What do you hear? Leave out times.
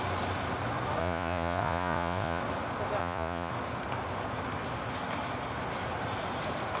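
Steady city street traffic noise, with faint voices coming and going and a few sharp clicks.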